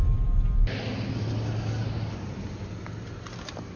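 Low rumble of a moving car heard from inside the cabin, cut off abruptly about a second in. A quieter, even outdoor hiss follows, with a few faint clicks near the end.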